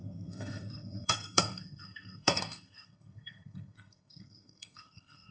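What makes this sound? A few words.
spoon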